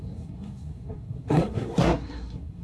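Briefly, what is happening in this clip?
Model-kit parts of resin and clear plastic being handled and set down on a table.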